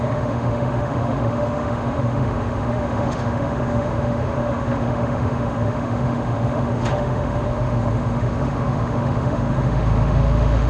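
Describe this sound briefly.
A steady mechanical hum over a low drone, starting suddenly and holding one even pitch, with a few faint clicks.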